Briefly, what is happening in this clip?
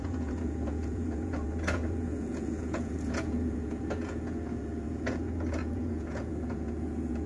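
Mini excavator's diesel engine running steadily under hydraulic load as it digs, with scattered sharp knocks from the working arm and bucket.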